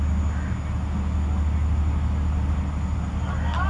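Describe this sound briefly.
Steady low rumble of outdoor background noise.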